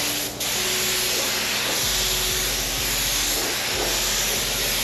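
ANI F160 paint spray gun spraying, a steady hiss of compressed air, broken by a short dip about half a second in.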